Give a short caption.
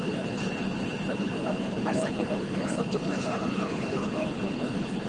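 Cabin noise of an Embraer 170 taxiing, its General Electric CF34-8E turbofans at low power.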